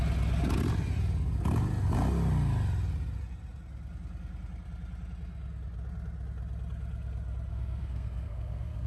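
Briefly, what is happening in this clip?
A 2018 Harley-Davidson Police Electra Glide's Milwaukee-Eight 107 V-twin idles steadily through Rinehart mufflers.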